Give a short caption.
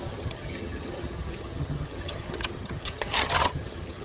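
Sharp plastic clicks and taps from a USB Type-C cable being handled and pushed into the port on the underside of a mechanical keyboard: a few scattered clicks.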